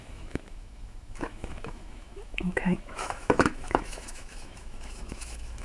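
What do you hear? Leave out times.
Paper cut-outs rustling and clicking as hands sort through a pile of them in a metal tin.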